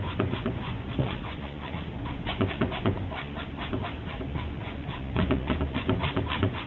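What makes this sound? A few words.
paintbrush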